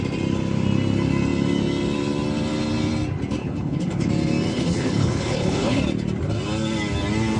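Dirt bike engine running while riding, its pitch rising and falling as the throttle is opened and eased, with a brief dip in loudness near the end.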